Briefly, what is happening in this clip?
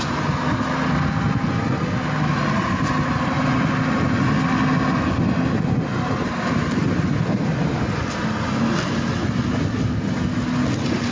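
New Holland TM140 tractor running with its Shelbourne arm-mounted flail head spinning and cutting roadside grass.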